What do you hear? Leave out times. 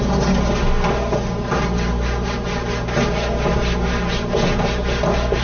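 Whiteboard eraser rubbing across a whiteboard in faint, repeated wiping strokes.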